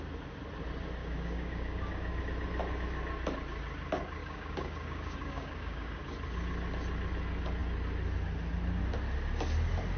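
A steady low background hum, with several sharp clicks about two and a half to four and a half seconds in from high heels stepping on a tiled floor.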